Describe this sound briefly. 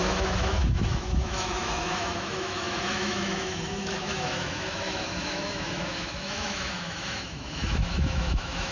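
Yuneec multirotor drone's rotors humming steadily as it hovers overhead, with a few low bumps.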